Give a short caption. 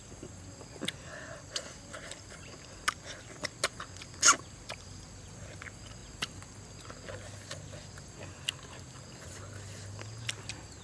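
Close-up eating sounds: lips smacking and chewing as grilled fish is eaten by hand, with many sharp wet clicks.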